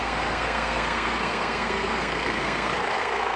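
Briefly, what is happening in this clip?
Cummins 4BT four-cylinder turbo diesel with a Bosch P-pump, running steadily on a test stand.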